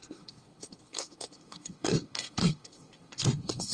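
Baseball trading cards being handled and flipped through in the hands: an irregular run of sharp clicks and snaps as the stiff cards slap and slide against each other.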